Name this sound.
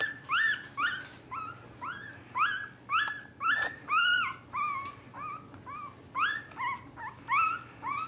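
puppy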